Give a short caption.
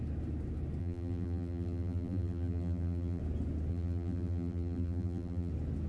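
Steady low drone of a diesel train's engine running under way, heard from the front of the train.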